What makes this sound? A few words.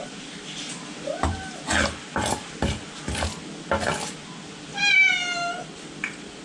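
cat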